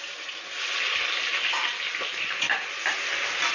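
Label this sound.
frying onions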